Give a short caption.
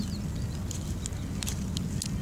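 Scattered sharp clicks and light crinkles of hands handling a small glass-jar oil burner and a thin beer-can aluminium wind shield.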